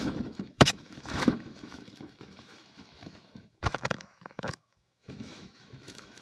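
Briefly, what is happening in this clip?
Plastic bag and bubble wrap rustling and crinkling as a packed item is handled and pulled out of a cardboard shipping box, with a few sharp knocks and clicks.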